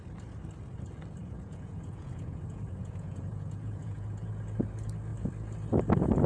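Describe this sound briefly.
A car engine's steady low hum, slowly growing louder as the car moves off.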